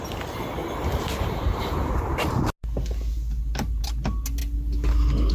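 Outdoor background noise, then inside the Prius cabin a steady low hum with scattered clicks and knocks of handling.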